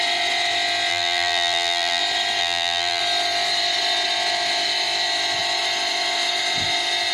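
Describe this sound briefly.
CNC five-axis stone cutting bridge saw running, its saw blade cutting a circle into a stone slab. A loud, steady, high whine holds throughout.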